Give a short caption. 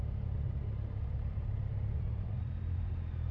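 Harley-Davidson motorcycle engine running steadily while riding, a deep low rumble heard from the bike itself.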